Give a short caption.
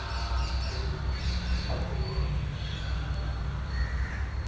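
Steady low hum of room background, with faint bird chirps scattered over it.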